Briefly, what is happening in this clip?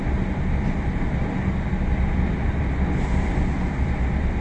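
Electric commuter train running at speed, heard from inside the passenger car: a steady low rumble of the wheels on the rails.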